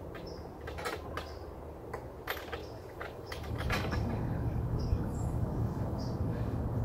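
Scattered light clicks and knocks of hand work on a walk-behind lawn mower's engine, with a bird giving short high chirps about once a second. A low steady rumble comes up about halfway through.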